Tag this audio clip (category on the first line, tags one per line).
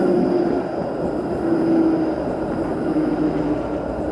Soundscapes > Urban
TramInTampere
Rattikka
Tram